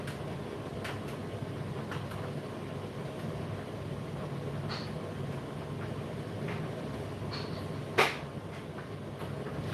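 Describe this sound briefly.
Indesit IDC8T3 condenser tumble dryer running mid-cycle: a steady hum from the turning drum and fan.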